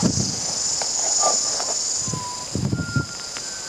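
A steady, high-pitched insect chorus that drops a little past halfway, over irregular low rustling and bumps, with a few faint, short whistled notes.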